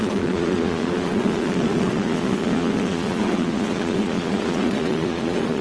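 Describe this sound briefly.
Motorboat engines running steadily at speed, with rushing water and wind.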